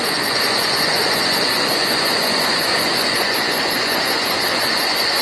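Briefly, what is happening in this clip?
Insect chorus, crickets trilling without pause: several steady high tones with a fast pulsing trill above them.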